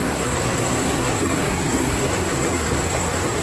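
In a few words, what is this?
ship engine room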